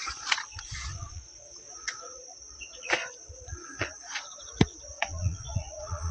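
A steady, high-pitched insect chirring, with faint scattered clicks and knocks.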